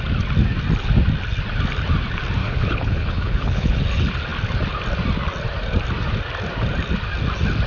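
Wind buffeting the microphone in a gusting low rumble.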